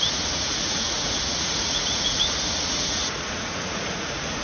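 Outdoor ambience: a steady high hiss with two short runs of quick, high chirps, one right at the start and one about two seconds in. The hiss drops a little after three seconds in.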